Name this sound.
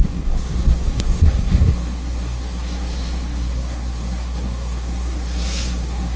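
microphone hum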